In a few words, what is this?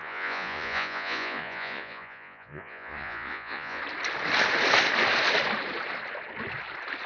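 sea waves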